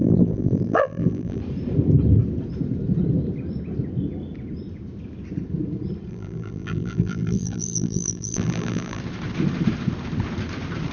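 Low rolling rumble of continuous thunder from a supercell, with small birds chirping over it and a short bird trill about seven and a half seconds in. About eight and a half seconds in it switches to a steady hiss of wind and rain.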